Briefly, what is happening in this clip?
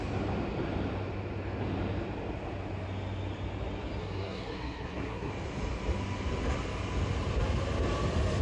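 Tokyu 7000 series electric train pulling out: a motor whine rises in pitch as it gathers speed, and its wheels clack over rail joints.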